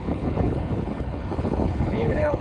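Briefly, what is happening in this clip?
Steady low rumble of road traffic along a busy city street.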